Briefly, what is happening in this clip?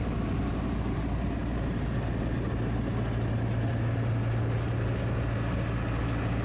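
Heavy farm machinery running steadily: a Case 435 skid steer's diesel engine and a belt conveyor loading silage into a trailer, a constant low engine drone.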